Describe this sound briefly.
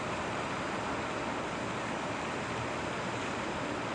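Steady, even roar of distant city traffic, with no single vehicle standing out.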